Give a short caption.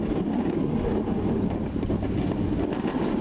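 Pickup truck with a snowplow driving through snow.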